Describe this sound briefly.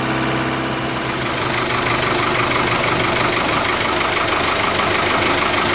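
1987 Case 580 Super E backhoe's engine running steadily at idle while the loader's hydraulic control levers are worked to circulate freshly changed hydraulic oil.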